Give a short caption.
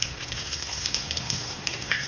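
Water running out of a drain fitting under a pressure-washer truck's skid and splashing on concrete, with scattered drips.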